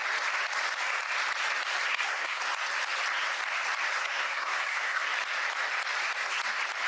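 An audience of several dozen people applauding steadily.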